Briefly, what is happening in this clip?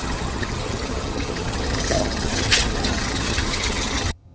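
Fried egg, hash browns and turkey rashers sizzling in a frying pan, a steady frying hiss with a few faint clicks.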